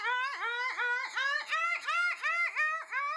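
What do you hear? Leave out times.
A woman's voice making rapid dolphin-like chirps.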